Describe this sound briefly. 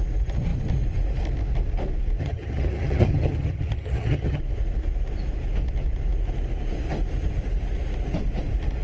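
Inside a KiHa 30 and KiHa 37 diesel railcar pair on the move: a steady low engine and running rumble with wheels on the rails.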